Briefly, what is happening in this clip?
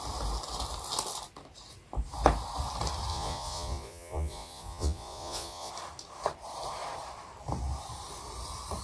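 Two graphite pencils scratching and scraping across a large sheet of paper in irregular strokes, with small clicks as the points catch.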